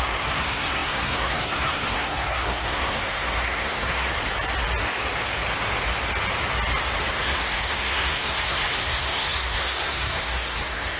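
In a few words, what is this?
fountain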